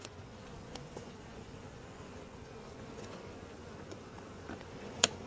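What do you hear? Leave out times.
Honey bees humming steadily around an open hive: the even hum of a calm colony. A few sharp clicks of the hive tool and wooden frames cut through it.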